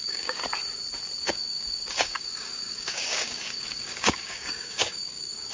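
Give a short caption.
Steady, shrill drone of insects.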